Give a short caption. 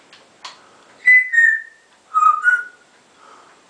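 African grey parrot whistling a string of short notes. The first two glide downward, and the later ones are higher and steadier.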